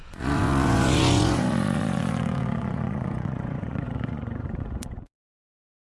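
A minibike's Predator 212 single-cylinder four-stroke engine going past at speed, loudest about half a second in, its pitch falling steadily as it goes by, then cut off suddenly. A short sharp click near the end.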